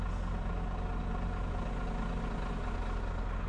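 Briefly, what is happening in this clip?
Heavy diesel truck and container-handler engines running steadily.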